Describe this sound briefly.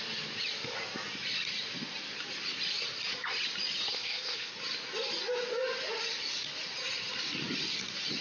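Outdoor ambience of many birds chirping and calling continuously.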